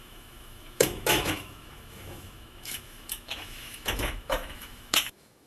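A metal baking pan set onto an oven's wire rack and pushed in, then the oven door swung shut: a run of sharp clanks and knocks over about four seconds, the first the loudest. A faint steady hum sits underneath and stops abruptly near the end.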